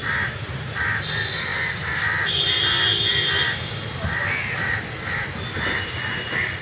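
Crows cawing over and over, about two calls a second, over a low steady rumble.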